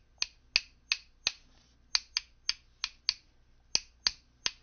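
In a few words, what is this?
paintbrush tapping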